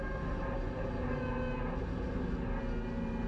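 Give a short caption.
The 5.7-litre LS1 V8 of a VY Commodore track car, heard from inside the cabin, its revs rising and falling through gear changes.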